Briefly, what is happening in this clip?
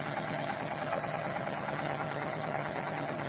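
Kirloskar Mega T 15 power tiller's single-cylinder diesel engine running steadily, driving the sprayer pump that feeds a hose spraying sanitiser.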